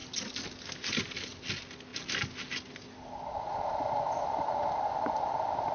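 Irregular crackling, rustling and sharp snaps of dry twigs and wood being handled beside a campfire. About halfway through these stop and a steady buzzing hum takes over.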